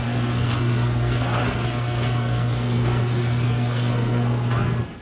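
Ceiling-mounted electric garage door opener running as it raises a sectional garage door: a steady motor hum over the noise of the door rolling up its tracks. It stops suddenly about five seconds in.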